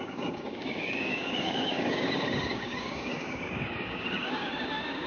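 Electric motor and gears of a Traxxas RC truck whining as it runs, the pitch rising about a second in, dropping near the middle, then climbing again as the truck speeds up and slows.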